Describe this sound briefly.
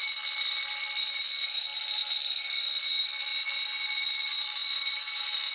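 A run of irregular clicks and knocks.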